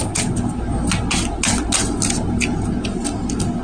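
A deck of large oracle cards being shuffled by hand: a run of soft, irregular clicks and slaps as the cards are pushed through one another, thinning out near the end.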